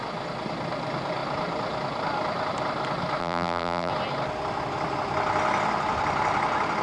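A truck's diesel engine running steadily, getting a little louder about five and a half seconds in.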